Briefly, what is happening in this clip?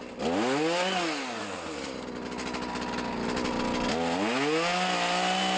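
Husqvarna 445 two-stroke chainsaw cutting through tree limbs, revved up again and again.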